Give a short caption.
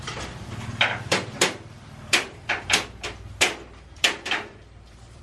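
Hammer blows, irregular and sharp, a couple of dozen, as the frame of a sliding glass door is fixed in place.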